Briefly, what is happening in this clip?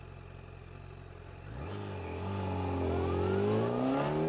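Yamaha FZ1 motorcycle's inline-four engine running low and steady.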